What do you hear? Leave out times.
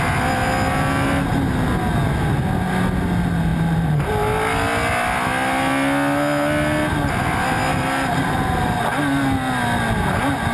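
Alfa Romeo T33 race car engine heard onboard at racing speed.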